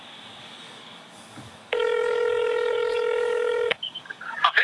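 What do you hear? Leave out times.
Ringback tone of an outgoing phone call playing through a mobile phone's speaker.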